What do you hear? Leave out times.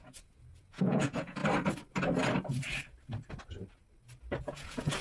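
Short, unclear bursts of men's voices, low-pitched and broken into syllables.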